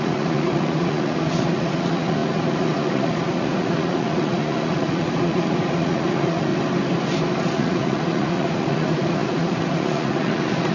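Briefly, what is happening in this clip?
Steady room noise: a low hum with a constant hiss, with a few faint clicks.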